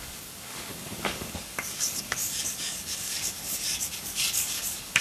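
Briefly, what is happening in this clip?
Chalk writing on a chalkboard: faint scratching strokes with a few light taps as a word is written by hand.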